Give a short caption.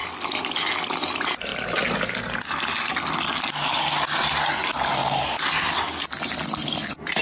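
Water pouring into a pot of chicken curry, with the liquid splashing and bubbling and many small clicks and pops, broken by short cuts.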